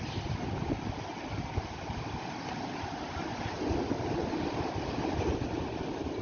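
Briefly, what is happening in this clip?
Small surf breaking and washing up a sandy beach: a steady rushing noise.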